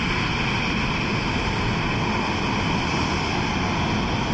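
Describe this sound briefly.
Boeing 737-800's CFM56-7B turbofan engines at taxi power after landing: a steady high whine over a low rumble.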